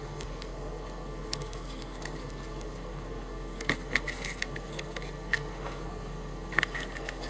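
Sharp little clicks and taps from a bird pecking at a halved orange in a bowl on a wooden feeder, one cluster about halfway through and another near the end. A steady low hum runs underneath.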